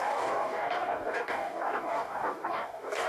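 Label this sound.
cat toy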